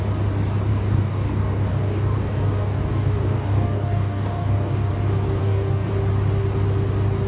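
Steady low machine hum with a background hiss. Faint thin whining tones come and go over it, shifting about 3 seconds in and again about 5 seconds in.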